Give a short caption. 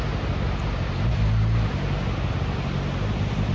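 A car's engine and running noise, a steady low rumble.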